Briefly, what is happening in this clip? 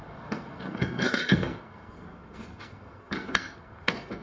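Metal clanks and knocks as a riding-mower wheel on its rim is set down onto a manual tire changer's centre post and a metal spacer is slid down the post.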